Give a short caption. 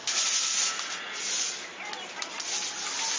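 Rustling, rubbing noise in uneven surges, from clothing brushing against a clip-on microphone as the wearer moves.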